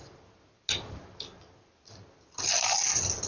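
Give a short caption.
Person biting and chewing crisp krupuk crackers.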